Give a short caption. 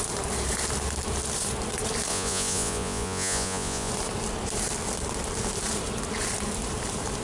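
Bees buzzing as they work the raspberry blossoms, a steady hum.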